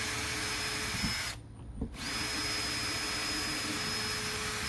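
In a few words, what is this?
drill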